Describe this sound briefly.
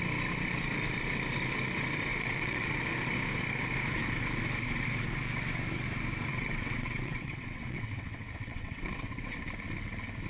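Off-road motorcycle engine running steadily while riding over a rough, stony dirt road, heard from the bike itself.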